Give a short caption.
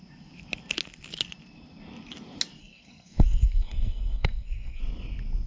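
A faint, steady high insect drone with a few sharp clicks.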